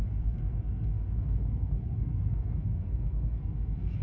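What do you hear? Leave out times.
Steady low road and engine rumble heard inside a car cruising on a paved highway.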